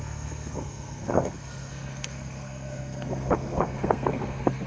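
A motor running steadily with a low drone. Short gusts of wind hit the microphone, one about a second in and more and more often in the last part.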